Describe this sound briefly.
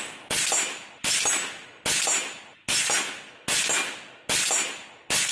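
AR-15 rifle fired semi-automatically.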